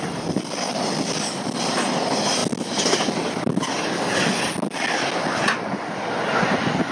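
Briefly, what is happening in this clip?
Container freight train's wagons running past on the rails, with a few sharp clicks from the wheels.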